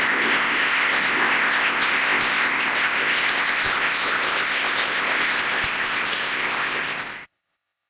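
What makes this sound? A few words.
applause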